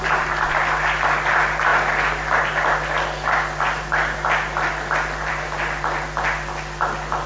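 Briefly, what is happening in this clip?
A small crowd applauding by hand.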